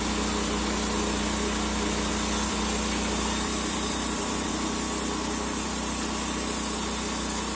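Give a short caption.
Homemade band sawmill running steadily under load, its small gasoline engine driving the band blade as it cuts through a 36-inch live oak log, with a high hiss over the engine note.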